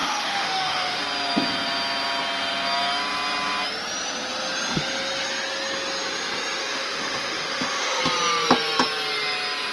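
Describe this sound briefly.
A power tool motor running with a steady high whine.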